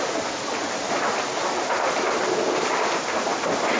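Lacquered MDF TV stand gliding across the floor as it is swung back into place: a faint, uneven rolling noise with a few light knocks.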